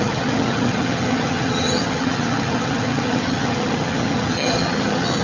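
Microwave oven running with a steady mains hum from its high-voltage transformer, plus a few faint high crackles and one sharp click about three-quarters of the way through.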